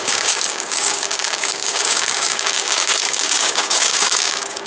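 Thin clear plastic kit bag crinkling and rustling as it is handled, with a louder burst of crinkling about four seconds in.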